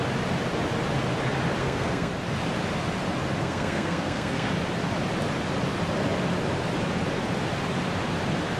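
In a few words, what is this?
hiss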